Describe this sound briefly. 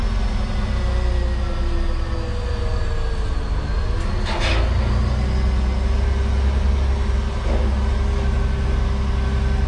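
LGMG CMT96 off-highway dump truck's engine running under way, its pitch slowly rising and falling with a heavy low rumble.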